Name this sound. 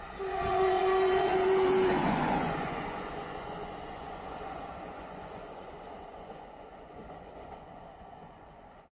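locomotive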